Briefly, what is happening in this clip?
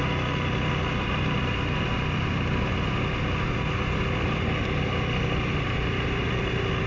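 Suzuki King Quad 750 ATV's single-cylinder engine running under way.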